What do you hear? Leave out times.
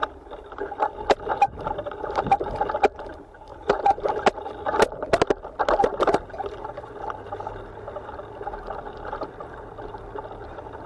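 Steady rushing noise of a ride along a bumpy dirt trail.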